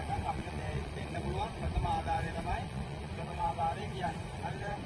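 A man's voice speaking in short phrases, addressing a group, over a steady low rumble of wind and surf.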